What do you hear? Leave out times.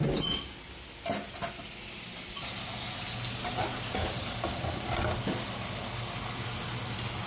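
Pork back ribs sizzling in a nonstick frying pan, with metal tongs clicking and scraping against the pan as the pieces are turned. After seasoning sauce goes in, the sizzle gets louder and denser, with a few sharper knocks of the tongs on the pan.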